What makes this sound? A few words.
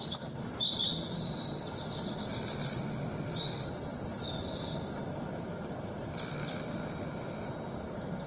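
bird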